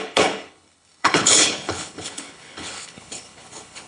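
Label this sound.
power tools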